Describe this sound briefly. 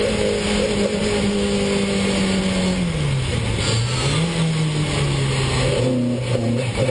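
Ford Anglia special saloon race car's engine heard from inside the cabin at racing speed. Its note climbs and holds.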